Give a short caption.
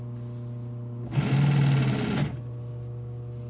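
Juki industrial sewing machine stitching narrow fabric strips in short runs.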